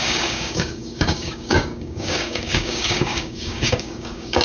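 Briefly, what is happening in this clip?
A ceramic plate and a metal tube cake pan clicking, tapping and scraping against each other as the pan is flipped to turn the cake out onto the plate. The taps are light and irregular.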